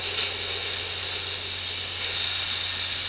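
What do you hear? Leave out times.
New York City subway train standing at a station: a steady low hum under a high-pitched whine and hiss.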